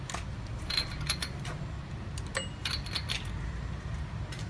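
Scattered light metallic clinks and rattles of a spark plug wrench turning as a side spark plug is screwed into a Bajaj Pulsar NS200 engine, over a steady low background hum.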